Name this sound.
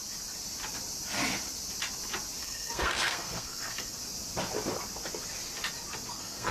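motorcycle kick starter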